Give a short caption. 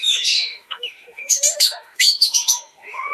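A flock of lovebirds chattering: rapid, shrill chirps and squeaks in repeated bursts.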